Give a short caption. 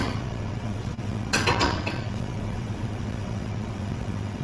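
Espresso machine being backflushed with plain water: metal clanks of the portafilter being handled and locked into the group head.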